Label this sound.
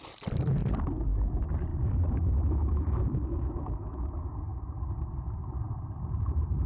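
pool water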